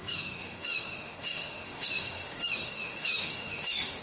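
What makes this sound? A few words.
hawk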